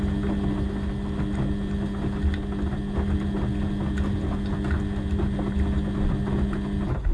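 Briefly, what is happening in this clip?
Beko WX84243OW front-loading washing machine tumbling a wet wash load: the drum motor hums steadily while laundry and water slosh and knock inside the drum, giving many small clicks and thuds.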